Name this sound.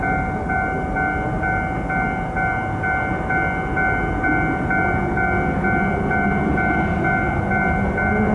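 crossing bell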